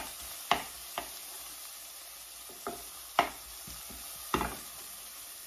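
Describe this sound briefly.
Chopped onion sizzling in hot vegetable oil in a skillet: a steady hiss, with scattered sharp clicks and knocks of a wooden spatula and the onions against the pan.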